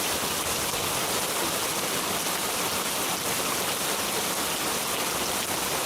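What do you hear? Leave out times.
Rain falling steadily: a quiet, even hiss with no let-up.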